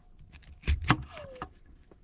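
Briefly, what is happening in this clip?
Knife chopping food on a cutting board.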